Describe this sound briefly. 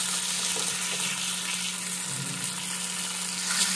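Fish pieces sizzling steadily in shallow oil on a flat iron tawa, with a metal spatula moving over the pan to turn them.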